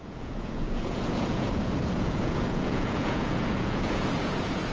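Ocean surf: waves breaking and washing in a steady rush of noise that fades in over the first second.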